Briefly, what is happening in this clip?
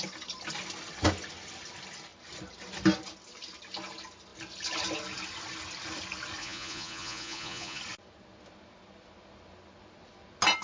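Water running and splashing in a stainless steel kitchen sink as carrots and cabbage are rubbed clean by hand in a metal bowl, with frequent knocks and clinks against the steel.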